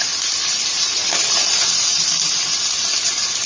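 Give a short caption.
Food sizzling in a frying pan, a steady hiss.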